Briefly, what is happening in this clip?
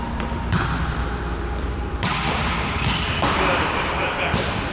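Volleyball being hit and bouncing on the court: about seven sharp slaps.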